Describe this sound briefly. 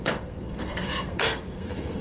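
Stainless-steel coffee grinder parts and a measuring scoop being handled in a foam-lined box: several light knocks and clicks.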